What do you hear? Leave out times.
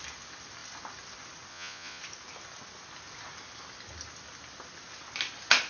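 Wontons frying in a shallow pan of oil: a faint steady sizzle with scattered small crackles and pops.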